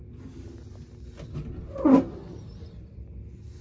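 A small key turning in the lock of a metal fire alarm control panel cabinet, with a few light clicks as the latch and door are worked, over a steady low hum. About two seconds in there is one short, loud, voice-like sound that falls in pitch.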